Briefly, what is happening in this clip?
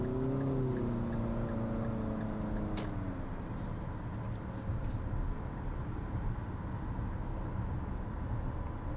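Inside the cabin, a 2022 Infiniti QX55's 2.0-litre variable-compression turbocharged four-cylinder pulls away under acceleration.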